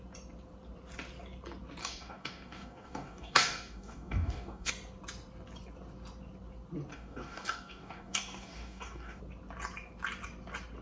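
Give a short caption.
A person chewing and biting baked chicken drumsticks, with faint irregular mouth clicks.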